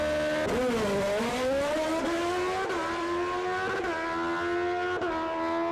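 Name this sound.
motorcycle engine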